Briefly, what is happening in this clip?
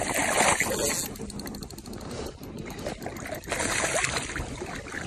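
Water splashing in several irregular bursts as a hooked smallmouth bass fights at the surface beside the boat.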